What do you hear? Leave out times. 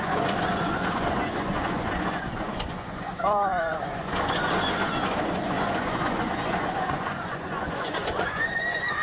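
Steel inverted roller coaster (Talon, a Bolliger & Mabillard) running through its course: a steady roar of wind and train on the track, with riders' screams and yells rising and falling at intervals.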